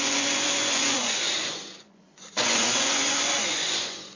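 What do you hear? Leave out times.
Ninja Professional blender pulsed in a series of short bursts, the motor spinning up and winding down each time as it grinds dried tobacco leaves finer.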